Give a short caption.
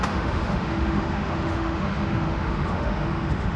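A steady machine hum with a few faint knocks.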